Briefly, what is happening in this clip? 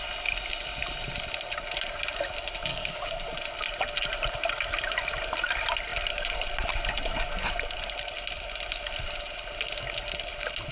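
Underwater sound picked up by an action camera while snorkeling over a reef: a steady, muffled water hiss with many scattered sharp clicks and crackles.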